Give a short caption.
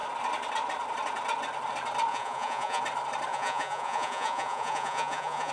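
Heljan Class 33 model's DCC sound decoder playing a diesel engine through a 27 mm bass-enhanced speaker.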